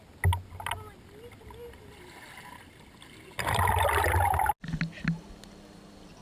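Shallow seawater washing against a camera set at the water's edge: two short splashes about half a second and half a second in, then a louder rush of water lasting about a second that stops abruptly. A faint steady low hum follows.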